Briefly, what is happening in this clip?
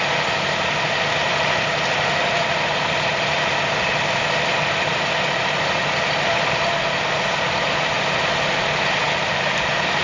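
Engines idling steadily at a crash rescue scene, a constant drone with low hum and fixed tones, with faint voices of rescuers over it.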